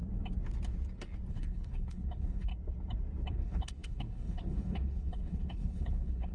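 Pickup truck heard from inside the cab while driving: a steady low engine and road rumble, with many light clicks and rattles scattered through it.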